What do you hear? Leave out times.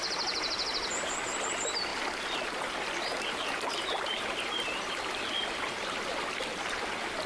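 A steady rushing, water-like noise.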